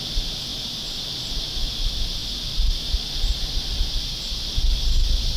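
Steady high-pitched buzzing drone of a cicada chorus, with a low rumble of wind on the microphone now and then.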